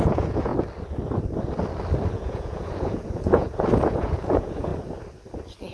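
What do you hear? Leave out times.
Wind buffeting the microphone.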